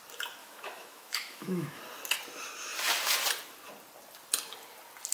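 Close-up eating sounds: scattered clicks and crackles of a crisp hard taco shell being handled and chewed, with a longer crunchy crackle around the middle and a brief hum about one and a half seconds in.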